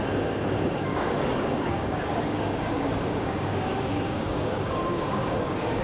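Steady mechanical hum and rumble of a shopping-mall interior, with the running escalators and building ventilation, echoing in a large tiled atrium, with faint indistinct voices underneath.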